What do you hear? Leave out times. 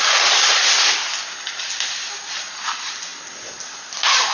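Soaked rain gear being handled.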